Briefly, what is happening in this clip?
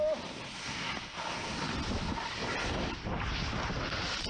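Wind rushing over the microphone and a snowboard scraping and carving over groomed snow during a downhill run.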